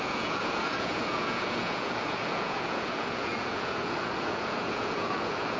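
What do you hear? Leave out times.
KRL Commuterline electric commuter train moving along the tracks beside the platform: a steady noise of wheels running on the rails.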